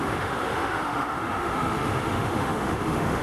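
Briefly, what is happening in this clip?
Container freight train passing close at speed: wheels clattering and rumbling on the rails, with a steady high ringing tone in the wheel noise.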